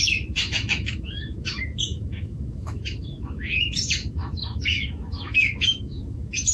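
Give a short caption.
Small birds chirping and twittering in many short, irregular calls over a steady low rumble.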